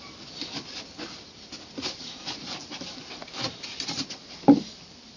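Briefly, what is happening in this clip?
Staffordshire bull terrier tugging at a knotted rope toy on wooden decking: irregular scuffing, pattering and clicks of paws and rope on the boards.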